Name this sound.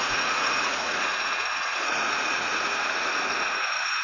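metal lathe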